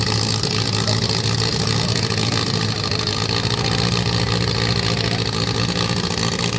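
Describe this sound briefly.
Demolition derby compact car engines running.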